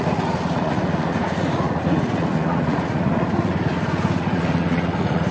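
Busy street ambience: a steady low engine hum of passing traffic under faint background chatter of people.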